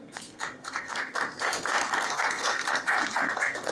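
Audience applauding. Scattered claps start about half a second in and swell into full, dense applause.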